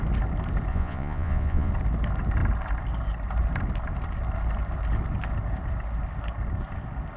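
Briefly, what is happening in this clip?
Wind rushing over the microphone of a moving, bike-mounted action camera, with road noise under it.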